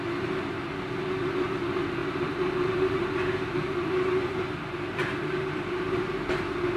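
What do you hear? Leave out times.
Package-type steam boiler plant running: a steady mechanical drone with a constant hum underneath.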